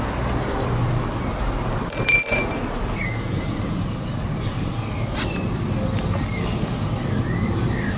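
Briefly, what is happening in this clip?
Small steel nuts and bolts clinking against glass jars as they are dipped in and lifted out of the liquids, in scattered separate clinks; several set the glass ringing briefly with a bright tone.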